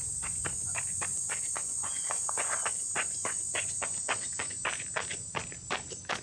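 Running footsteps on a dirt and gravel infield, about three strides a second, growing louder as the runner comes close, with the loudest footfalls near the end. Insects drone steadily and high-pitched behind them.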